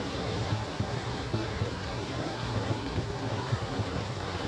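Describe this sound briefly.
River rapids rushing steadily over rocks and boulders, close to the microphone.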